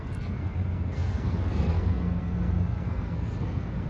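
City traffic rumble, with a vehicle engine's low hum swelling about a second in and easing off near the end.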